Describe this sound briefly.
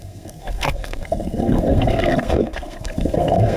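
Scuba diver breathing through a regulator underwater.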